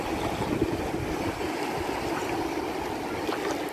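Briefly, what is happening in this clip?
Small waves of the shallow Azov Sea washing and breaking in the shallows: a steady rushing surf noise with an uneven low rumble beneath it.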